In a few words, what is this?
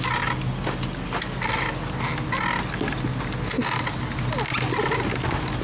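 child's voice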